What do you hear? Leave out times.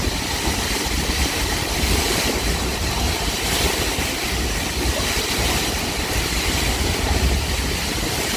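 Caltrain gallery train's horn sounding from the leading cab car, a chord of several steady tones.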